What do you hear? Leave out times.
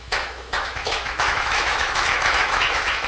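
Congregation clapping in a church hall.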